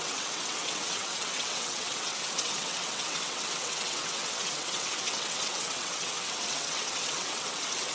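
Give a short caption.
Heavy rain falling steadily: a dense, even hiss with many small drop ticks.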